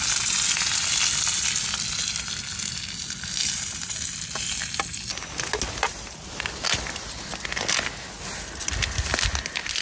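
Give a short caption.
Food sizzling in a frying pan.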